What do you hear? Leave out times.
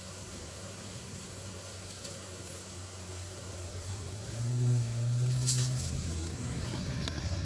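A small open fire burning a pair of running shoes.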